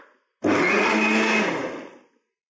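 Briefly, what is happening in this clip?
Vidia BL-001 high-speed blenders chopping tomatoes in water: three short pulses, each spinning up and winding down.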